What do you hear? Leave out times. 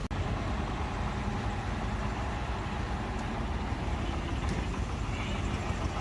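Heavy truck engine running steadily.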